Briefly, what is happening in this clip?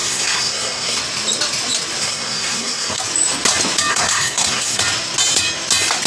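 Hand hammer striking the folded side seam of a rolled galvanized steel sheet laid over a steel bar, closing the seam of a bucket body.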